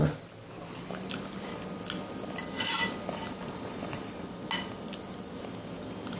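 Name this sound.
vocal call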